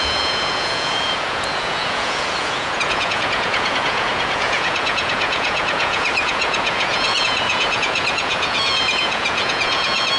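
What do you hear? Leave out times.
Peregrine falcon calling.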